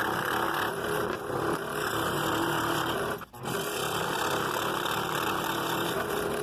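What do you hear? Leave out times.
Scroll saw running with a number 5 blade, cutting a small star shape through a stack of hardwood a little over half an inch thick.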